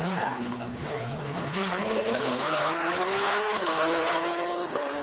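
Porsche 911 GT3 rally car's flat-six engine revving hard through a corner slide, the tyres skidding. The pitch climbs, then drops with a sharp crack at each upshift, about three and a half and four and a half seconds in.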